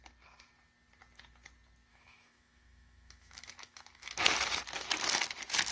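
Clear plastic zip-lock bags crinkling as they are handled: faint rustles and small clicks at first, then louder, busy crinkling from about four seconds in.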